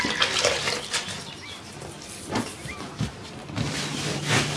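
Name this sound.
floor scrubbing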